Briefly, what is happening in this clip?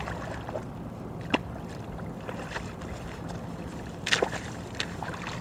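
Rubber boots wading and shifting in shallow river water at a stony bank: water sloshing.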